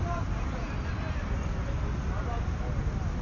fish market near Galata bridge, Istanbul
walking through the small fish market near the Galata bridge
February 2010